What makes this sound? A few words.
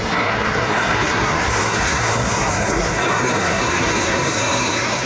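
airplane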